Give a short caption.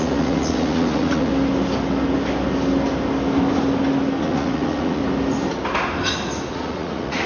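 Steady industrial-sounding noise: a rush of air with a low hum and a deep rumble.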